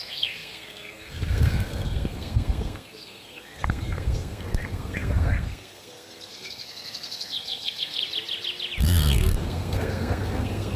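A spinning fishing reel being wound in a run of fast ticks that grows louder, as a hooked carp is brought in close, with scattered bird chirps around. A brief louder burst of noise comes about eight and a half seconds in.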